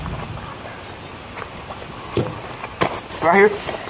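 Two sharp knocks a little over half a second apart during a ground-ball fielding drill, a baseball striking and landing in a leather fielding glove, over faint outdoor background. A short spoken word follows near the end.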